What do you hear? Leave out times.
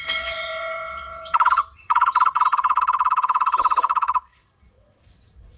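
Wild birds calling.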